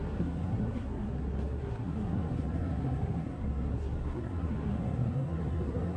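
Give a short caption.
MAN A22 Euro 6 city bus heard from inside the passenger cabin while under way.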